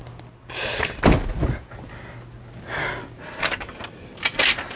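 Handling noises: a loud thump about a second in amid rustling, then a string of shorter knocks and rustles, as papers and things are moved about in a cardboard box.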